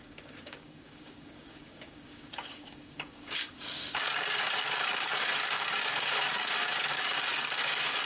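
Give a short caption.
A few clicks and knocks as a steel blank is tightened in a three-jaw lathe chuck.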